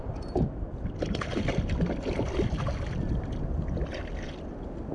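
Water lapping around a fishing kayak with wind on the microphone, and scattered small knocks and splashes throughout.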